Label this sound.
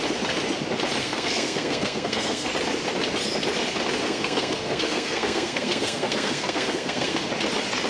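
freight train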